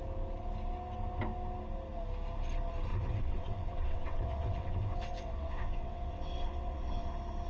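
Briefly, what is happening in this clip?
Excavator's diesel engine and hydraulics running steadily, heard from inside the cab: a low rumble with a steady whine, broken by scattered knocks and clatters as the bucket digs.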